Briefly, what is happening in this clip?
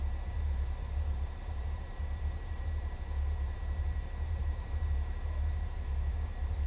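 Fire engine's diesel engine idling, heard inside the cab: a low throb that pulses at an even rhythm, with a steady high whine over it.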